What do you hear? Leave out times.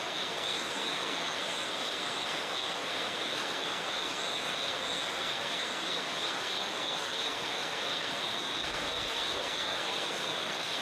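Insect chorus trilling in a steady, evenly pulsing high tone over a background hiss.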